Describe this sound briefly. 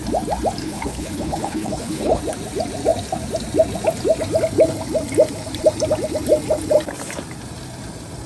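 Coolant gurgling and bubbling as it is poured from a squeeze bottle into a water-cooled PC's reservoir.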